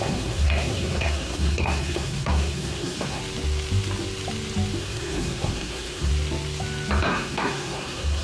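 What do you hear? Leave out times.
Rice and shrimp stir-frying in a nonstick wok, sizzling steadily as a spatula turns them.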